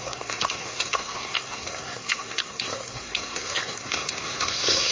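Eating sounds: irregular sharp clicks and smacks of chewing and nibbling meat off small bones held in the fingers.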